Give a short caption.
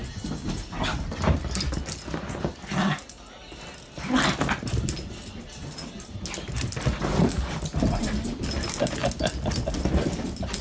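Two puppies play-fighting: irregular scuffling and knocks.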